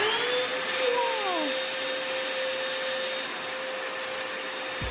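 Snow machine's blower fan running: a loud, steady rushing hiss with a motor whine. It starts suddenly and winds down near the end, the whine dropping in pitch.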